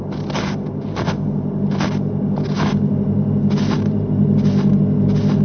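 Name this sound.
footsteps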